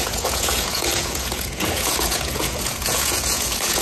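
Plastic wrapper crinkling and rustling in irregular bursts as it is pulled off a new RC crawler truck.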